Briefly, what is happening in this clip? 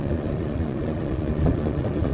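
A machine running steadily, a continuous rumble with no separate strokes, starts or stops.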